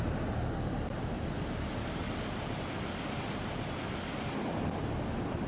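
Surf washing up a sandy beach, a steady rush of breaking waves, with wind rumbling on the microphone.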